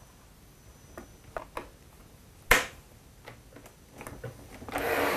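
Small clicks and taps of a hex screwdriver working screws in an acrylic 3D-printer frame as bolts are tightened, with one sharp click about two and a half seconds in. Near the end there is about a second of rasping, scraping noise.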